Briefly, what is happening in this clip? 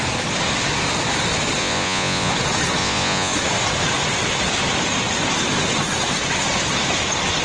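Indian Railways goods train of covered boxcar wagons running past at speed: a steady, loud rush of steel wheels on the rails.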